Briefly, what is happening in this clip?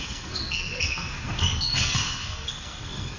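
Players' shoes squeaking on a wooden sports-hall floor during a volleyball rally: many short, high squeaks.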